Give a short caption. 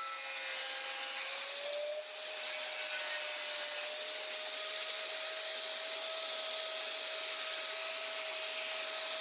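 Grinder with a cutting disc running steadily as it cuts through a printed circuit board, its pitch dipping briefly a few times under load.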